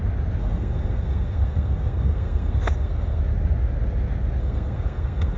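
Golf iron striking the ball in a full swing: one sharp click about three seconds in, over a steady rumble of wind on the microphone.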